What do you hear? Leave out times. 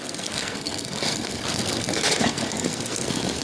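Small wood fire of birch bark and twigs burning in a titanium wood-gas camp stove, crackling with a rushing noise that grows steadily louder as the fire catches.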